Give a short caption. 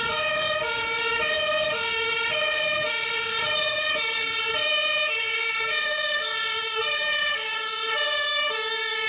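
Fire engine's two-tone German siren (Martinshorn) sounding, alternating steadily between a high and a low note over the hiss of heavy rain.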